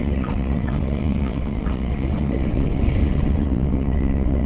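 Steady low vehicle rumble heard inside a car, with a few faint short clicks of a man chewing a habanero pepper.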